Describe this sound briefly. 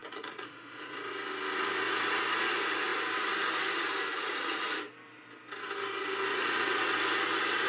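A parting tool cutting a tenon on a wood blank spinning on a Laguna 1216 midi lathe.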